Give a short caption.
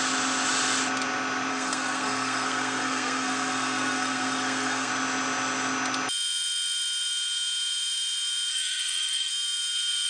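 Metal lathe running steadily while turning a small steel taper pin, a quiet hum made of several held tones.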